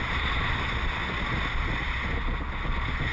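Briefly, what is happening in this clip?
Steady rush of air past the camera microphone during a paraglider flight, with a couple of faint clicks.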